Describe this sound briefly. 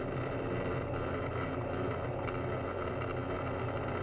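Foxbat A22LS light aircraft in cruise, heard from inside the cockpit: its Rotax 912 flat-four engine and propeller give a steady, loud drone with an even low hum, mixed with airflow noise.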